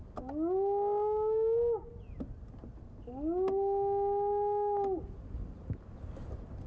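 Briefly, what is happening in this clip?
Spotted hyena calling in a whooping bout.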